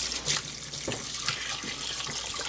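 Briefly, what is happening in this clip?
Kitchen tap running into a stainless steel sink and splashing over hands as they rinse the salt off pieces of salted shark meat in a metal colander.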